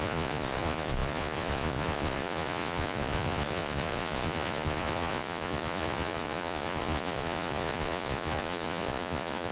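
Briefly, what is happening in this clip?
Shallow, rocky jungle stream rushing steadily over small cascades and boulders, close by.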